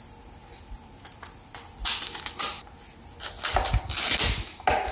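Scissors snipping and crinkling plastic packaging as a bottle of floor cleaner is cut open: a single click at the start, then irregular snips and rustling from about two seconds in, loudest near the end.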